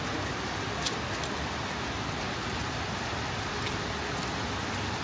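Rainy city street ambience: a steady wash of rain and traffic noise with a low rumble underneath, broken by a couple of faint ticks.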